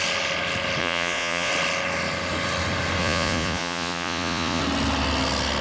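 New Holland tractor drawing a loaded silage trailer past at speed, its diesel engine running steadily under load with tyre noise. The sound cuts in suddenly at the start.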